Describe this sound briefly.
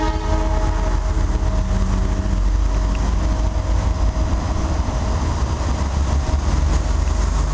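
Passenger coaches of a TCDD diesel-hauled train rolling past a station platform as the train pulls out: a steady, loud low rumble of wheels on the track.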